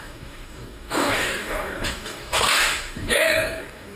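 A sharp crack, the loudest sound, about two and a half seconds in, with a short shout just after it; a brief noisy rush comes about a second in.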